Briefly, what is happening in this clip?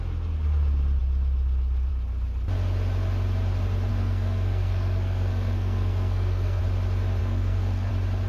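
Car engine, freshly rebuilt with a new cylinder head, idling steadily just after being started, while still cold.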